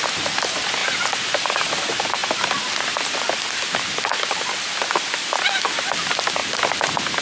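Small twig campfire crackling: faint, irregular sharp pops, with one louder snap about four seconds in.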